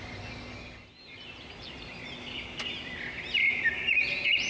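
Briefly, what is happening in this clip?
Birds chirping.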